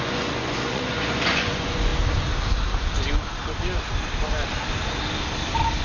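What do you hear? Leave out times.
Road traffic outdoors.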